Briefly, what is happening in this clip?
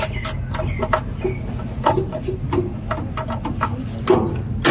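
Light clicks and taps of hands working wire ends into the terminal block of a three-phase electricity meter, over a steady low background rumble.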